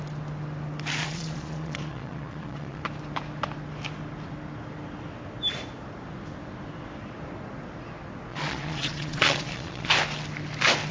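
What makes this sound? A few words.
footsteps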